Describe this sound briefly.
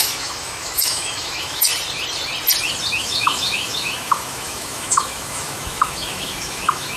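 Eastern chipmunk chip calls.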